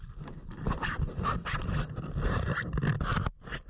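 Loud, rough scraping and rubbing close to a body-worn camera's microphone, with heavy low rumble and many short knocks, as a gloved hand gropes along the rim of a half-submerged rubber tire in muddy water. The noise drops out briefly near the end.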